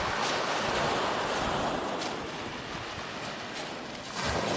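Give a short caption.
Surf washing up a pebble beach and drawing back.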